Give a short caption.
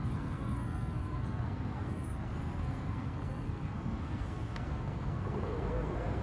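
Heavy road traffic passing close by.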